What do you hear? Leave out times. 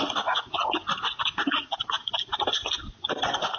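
Close-miked chewing and wet mouth sounds from someone eating soft food, a fast, irregular run of small smacks and clicks with brief pauses.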